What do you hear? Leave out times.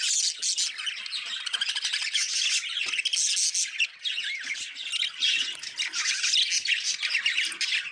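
Caged budgerigars chattering and squawking nonstop, a dense stream of short, high, scratchy calls.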